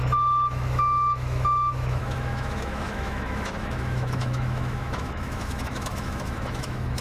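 A heavy vehicle's reversing alarm beeping about every 0.6 s, stopping about two seconds in, over the steady low running of its engine.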